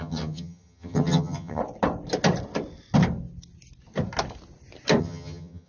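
Door lock and handle of a 1986 Toyota pickup's driver door: a key working the lock, the handle clicking and the door opening, followed by a series of clunks and knocks, the loudest one about five seconds in.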